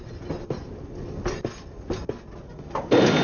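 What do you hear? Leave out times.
Railroad passenger coaches and a caboose rolling past on wet track, wheels clicking over rail joints.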